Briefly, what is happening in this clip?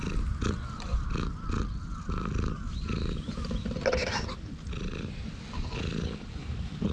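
Domestic cat purring while being stroked, a rough low rumble that runs on throughout.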